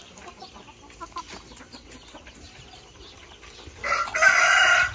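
Domestic rooster crowing once, about four seconds in, over low clucking from backyard chickens.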